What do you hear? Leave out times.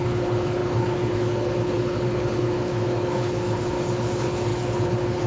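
Wood lathe running at a steady speed with a constant hum, spinning a pen blank while it is finished by hand.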